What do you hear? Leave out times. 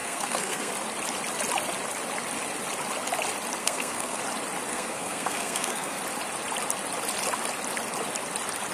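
Shallow mountain river flowing fast over rocks in a steady rush of water, with a few brief louder splashes now and then.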